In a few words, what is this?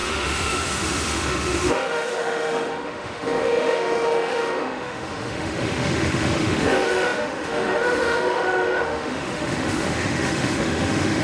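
freight train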